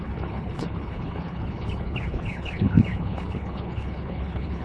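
Outdoor harbour ambience: a steady low rumble of background noise, with a few short bird chirps about two seconds in and a brief low thump near three seconds.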